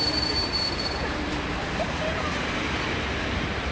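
Street noise of cars in a slow motorcade driving past close by, a steady low rumble of engines and tyres with crowd voices mixed in. A thin high-pitched tone sounds for about a second near the start.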